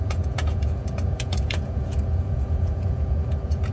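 Crumpled aluminium foil crinkling under a hand in short, irregular clicks, a few at a time with a small cluster near the end, over a steady low hum.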